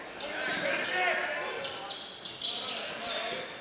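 Live basketball game sound on a hardwood court: a basketball bouncing as it is dribbled, short high-pitched squeaks from players' shoes, and indistinct voices echoing in the gym.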